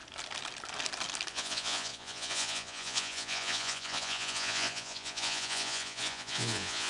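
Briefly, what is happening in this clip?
Plastic mailer bag crinkling as it is handled and opened, with scattered sharp crackles.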